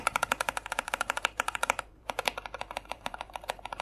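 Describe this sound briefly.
Fast typing on an RK61 60% mechanical keyboard fitted with tape, PE foam and case foam mods.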